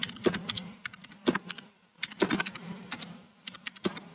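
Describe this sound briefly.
Computer keyboard typing.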